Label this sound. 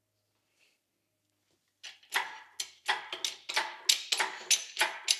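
knocking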